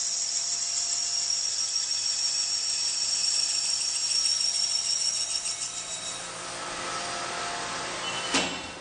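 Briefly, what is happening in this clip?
Bardons & Oliver automatic tube cut-off lathe running on 4-inch stainless tube.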